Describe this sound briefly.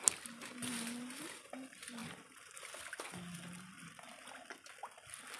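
Shallow water trickling and sloshing as hands feel through mangrove mud and water for clams.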